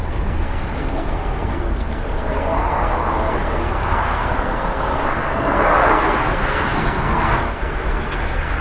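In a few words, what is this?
vehicle engine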